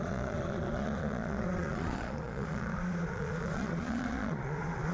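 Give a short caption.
FPV quadcopter's electric motors whining.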